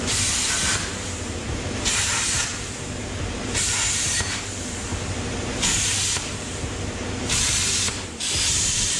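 Angle grinder grinding down plug welds on a steel floor pan. The motor runs steadily, and the disc bites the metal in about six short hissing passes, one every second and a half or so.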